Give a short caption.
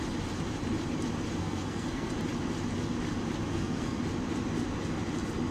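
Machinery of a corn flakes roasting line running, with toasted flakes pouring across its stainless-steel chute and tray: a steady, dense mechanical noise.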